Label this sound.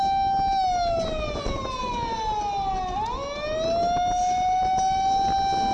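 siren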